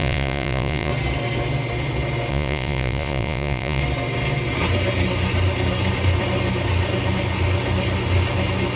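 KitchenAid stand mixer motor running steadily as the flat beater churns flour into a creamed butter-and-sugar base. About halfway through, a heavier, uneven low churning comes in.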